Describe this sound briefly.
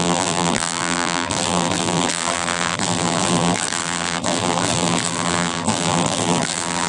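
Tinikling poles knocked on the wooden gym floor and clapped together in a steady, fast rhythm of sharp knocks.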